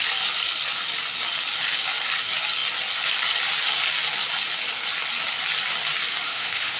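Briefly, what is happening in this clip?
Ginger-garlic paste sizzling in hot oil in a kadhai and being stirred with a spatula while a tadka is tempered.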